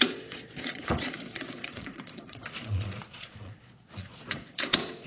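Hand ratchet wrench clicking, with tools knocking against metal, while the bolts of a car's upper torque strut engine mount are loosened. The clicks are scattered at first and come in quicker runs near the end.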